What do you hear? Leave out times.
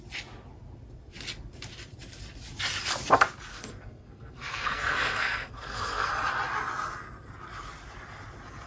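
Sheets of patterned paper and cardstock being handled, slid and rubbed by hand, with a glue bottle's tip scraping across the paper. It comes in scratchy stretches.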